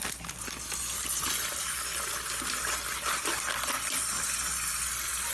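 Tap water running steadily into a bathroom sink, splashing over plastic bags of glass aquarium gems, with a few light clicks over the flow.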